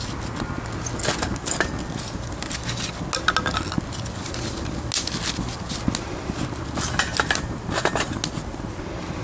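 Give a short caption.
Split kindling sticks clacking against a small folding steel box stove as they are dropped in, with the wood fire inside crackling.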